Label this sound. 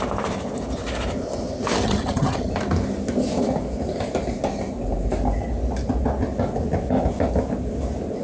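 water tap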